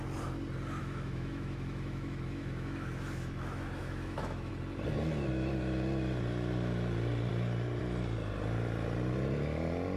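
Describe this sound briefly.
BMW S1000R inline-four engine idling steadily.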